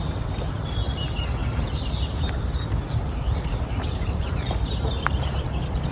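Birds chirping in short, scattered calls over a steady low background rumble, with a couple of sharp ticks near the end.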